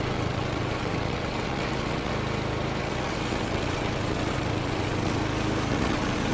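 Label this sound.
sawmill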